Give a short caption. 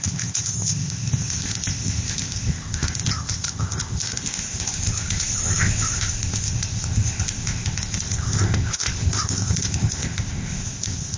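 Open fire burning around a snowball lying on the snow: a steady low rush of flame with many scattered sharp crackles and pops.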